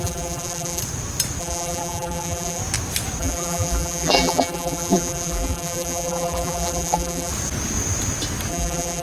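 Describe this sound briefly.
Sparse, sharp knife taps on a wooden chopping board as broccoli is cut.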